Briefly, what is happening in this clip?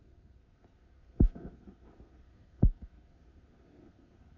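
Three sudden low thumps.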